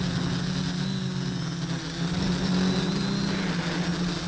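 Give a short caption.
Quadcopter's four SunnySky 980kv brushless motors and propellers buzzing steadily in flight, heard from a camera on the aircraft, the pitch wavering a little as the throttle changes.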